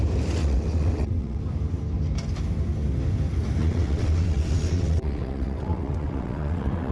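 Homemade 48-volt electric scooter with a chain-driven 2000 W motor being ridden on pavement: a steady vehicle noise that changes abruptly twice.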